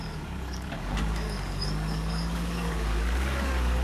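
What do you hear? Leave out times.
Diesel engines of a Caterpillar tracked excavator and dump trucks running at a soil-loading site.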